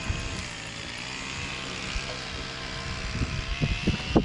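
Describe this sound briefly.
A boat motor running with a steady hum whose pitch wavers up and down.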